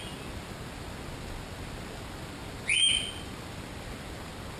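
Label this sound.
chirp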